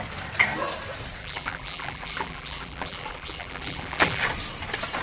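Goats feeding at a trough of cassava leaves: rustling and tearing of leaves and stems, with scattered clicks and a few sharp knocks, the loudest a little after three and a half seconds in. A few short high-pitched calls sound through it.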